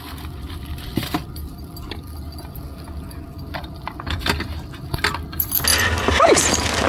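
A dog's collar tags clinking in small scattered clicks. Near the end, as things get louder and busier, the dog gives a few short whines.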